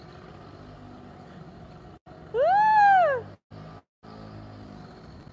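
A 1982 Honda Urban Express moped engine running faintly at a steady pitch. About two and a half seconds in, a person's voice calls out one loud 'ooh' that rises and then falls. The sound drops out completely twice, briefly.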